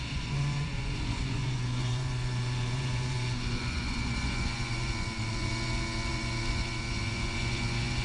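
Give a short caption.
Racing go-kart engine heard from on board at speed over rushing noise.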